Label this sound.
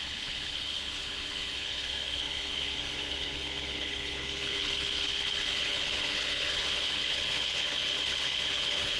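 skid steer engine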